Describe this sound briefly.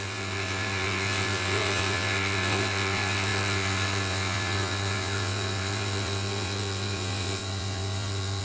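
Tormek T7 wet grinder's motor humming steadily while a knife blade is held against its slowly turning water-cooled grindstone. A grinding hiss of steel on stone swells and fades as the blade is worked.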